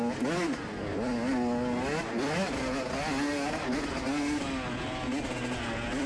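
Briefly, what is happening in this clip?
Dirt bike engines running under changing throttle, the pitch rising and falling over and over.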